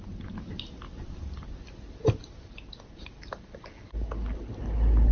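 Miniature dachshund faintly chewing food taken from a hand, with small scattered mouth clicks and one sharper click about two seconds in. A low rumble comes in past the middle and is the loudest sound.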